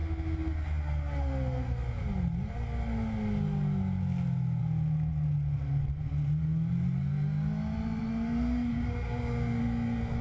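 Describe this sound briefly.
2009 Kawasaki ZX-6R's 600 cc inline-four sport-bike engine heard from onboard at track pace.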